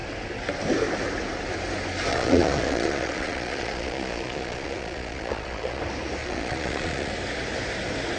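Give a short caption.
Small sea waves lapping and washing on a beach shore, a steady hiss that swells and eases.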